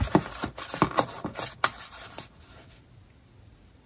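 Paper being handled by hand: a quick run of soft rustles and light taps that stops about two and a half seconds in, leaving near silence.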